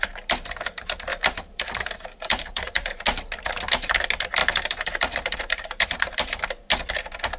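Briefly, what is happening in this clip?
Typing on a vintage Cherry KFN3 keyboard with Cherry's solid-state capacitive foam-and-foil switches.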